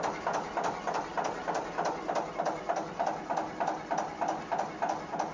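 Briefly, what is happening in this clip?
Kelvin K2 two-cylinder diesel engine running just after a cold start made with its thermostart.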